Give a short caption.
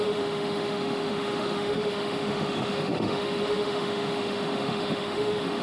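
Railway station platform ambience.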